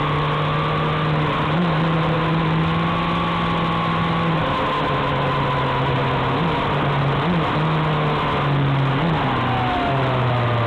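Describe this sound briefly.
Sport motorcycle engine running hard through bends.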